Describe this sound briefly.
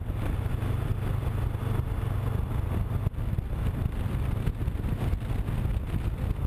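A Honda CB500X's 471 cc parallel-twin engine running at a steady cruise, mixed with a continuous low rumble of wind over the camera's microphone.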